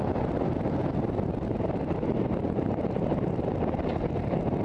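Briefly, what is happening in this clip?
Steady wind rumble on the microphone of a bike-mounted camera while cycling along a road, with traffic passing close alongside.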